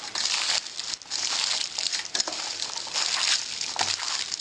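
Hands squeezing and turning raw chicken and pork pieces with chopped green onion, parsley and oil in a steel pot, mixing the marinade by hand: a squelching, rustling sound that comes in uneven swells.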